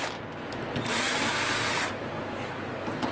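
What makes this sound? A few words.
cordless drill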